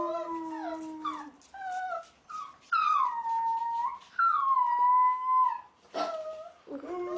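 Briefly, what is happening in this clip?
A man howls in long, steady low notes while a young wolf pup howls along higher.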